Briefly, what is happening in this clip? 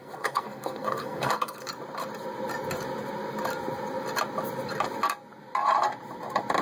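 Screwdriver tightening the heatsink screws of a Dell OptiPlex GX755 computer: a run of small, irregular clicks and scrapes of metal on metal as the screws are turned down, over a faint steady hum.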